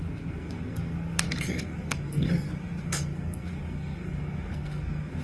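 A few light clicks and taps as two small plastic power banks are held and pressed together by hand, one plugged into the other's Type-C port, over a steady low hum.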